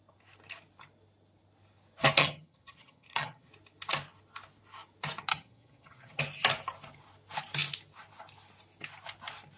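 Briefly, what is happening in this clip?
A long metal screwdriver scraping, rubbing and clicking against the plastic inside a Dyson vacuum cleaner head as it pushes a cleaning cloth around the brush-bar motor housing. The sound is an irregular run of sharp clicks and short scrapes, with a few louder knocks.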